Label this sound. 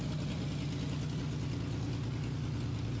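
car engine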